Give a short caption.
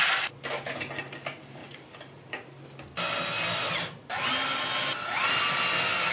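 Cordless drill/driver driving screws into a metal hinge on a wooden door panel: the motor whines up to speed and holds in a string of short runs. Before that there is irregular clatter of parts being handled.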